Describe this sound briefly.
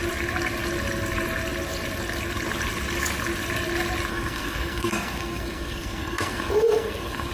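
Fuel poured from a plastic jerrycan through a funnel into the tank of a Senci 6 kVA inverter generator.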